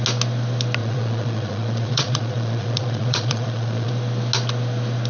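Sharp single clicks of a computer keyboard key, about seven of them roughly a second apart, several followed closely by a softer release click, over a steady low electrical hum.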